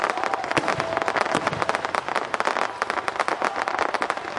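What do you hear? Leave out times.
Fireworks crackling densely and without pause: a rapid, continuous stream of small pops and snaps.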